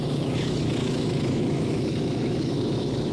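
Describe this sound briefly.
Several stayer pacing motorcycles running steadily at race speed around a velodrome track, one passing close by.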